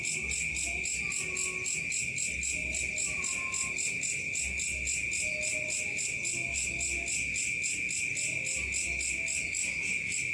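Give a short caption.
Night chorus of crickets.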